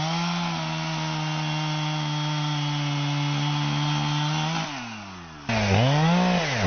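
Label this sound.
power tool engine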